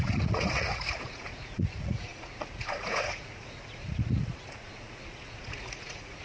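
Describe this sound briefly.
Shallow muddy pond water splashing and sloshing as it is scooped and thrown with a basin.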